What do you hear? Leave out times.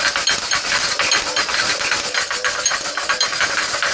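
Flat wooden spatula stirring oil-coated popcorn kernels in an aluminium pot, the kernels scraping and rattling across the metal bottom in a steady stream of fine clicks. The kernels are heating on a low flame and have not yet begun to pop.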